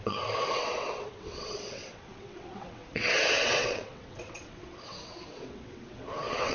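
A person breathing through the nose between sips of water: about five faint breaths, the loudest about three seconds in.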